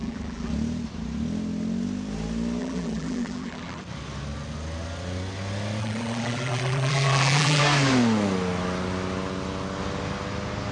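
Perodua Axia's 1.0-litre three-cylinder engine through an aftermarket stainless steel full exhaust, pulling away and accelerating hard with a long rise in pitch that grows loudest about eight seconds in, then the pitch drops quickly as the throttle eases and settles to a steady lower note.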